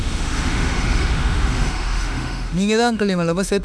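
Jet airliner in flight: a steady rush of engine noise with a faint high whine, giving way to speech near the end.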